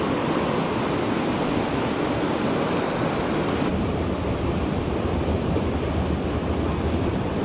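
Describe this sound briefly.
Rocky mountain stream rushing over stones and small cascades, a steady wash of water.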